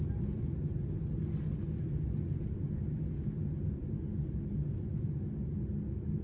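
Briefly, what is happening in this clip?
Boeing 787 airliner at takeoff thrust, heard from inside the passenger cabin: a steady, loud low rumble of the jet engines and airflow during the takeoff run and initial climb.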